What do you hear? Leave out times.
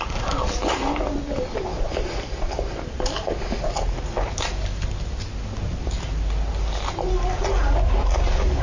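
Close-up eating sounds: chewing and biting with many small wet mouth clicks, as biryani and chicken in gravy are eaten by hand. Rice is also being mixed by hand on a paper plate.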